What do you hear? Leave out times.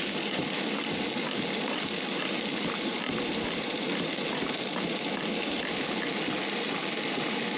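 Diced potatoes sizzling in a frying pan on a two-burner camp stove, with small clicks and scrapes.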